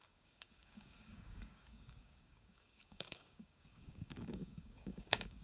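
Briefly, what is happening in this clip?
Handling and rustling noise with several sharp clicks and knocks.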